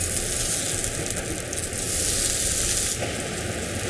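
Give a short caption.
Burger bun halves and a thick onion slice frying in melted butter in a frying pan.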